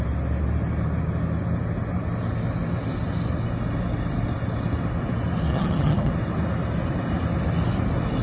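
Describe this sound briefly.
John Deere 9660 STS combine harvester running steadily while harvesting wheat: a constant engine drone with the noise of the machinery.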